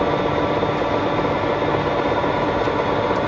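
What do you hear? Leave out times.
Baoji CS6250B lathe spindle spinning up.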